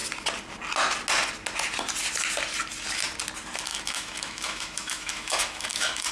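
A small cardboard box being handled and opened by hand: paper-board rubbing and scraping as the box is pried open at one end and the inside slid out, with many small taps and clicks. The two loudest clicks come about half a second in.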